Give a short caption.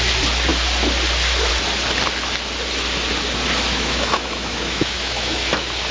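Loud rushing, splashing water over a steady low hum. The sound shifts abruptly several times.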